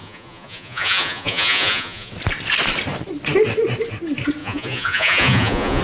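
Bathtub water splashing and sloshing in irregular bursts as two dachshund puppies paddle about. Near the end it gives way to a steady hiss.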